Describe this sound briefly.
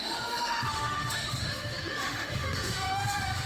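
A basketball bouncing and dribbling on a hardwood gym floor during play, with scattered knocks, under indistinct shouts and chatter from players and spectators, all echoing in a large gymnasium.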